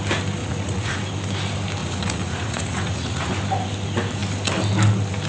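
Shrimp and sponge gourd (patola) soup bubbling gently in a wok after hot water was poured in: a faint, steady simmer with a few small pops, over a low hum.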